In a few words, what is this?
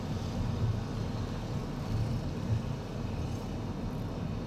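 car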